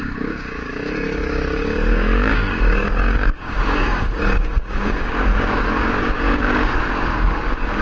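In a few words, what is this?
motorcycle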